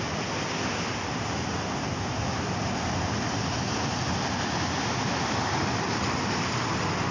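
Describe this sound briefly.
Ocean surf: waves breaking and washing in foam over shoreline rocks, a steady continuous rush.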